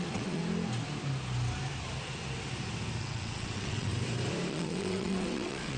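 Low engine rumble of a running motor vehicle, its pitch rising and falling.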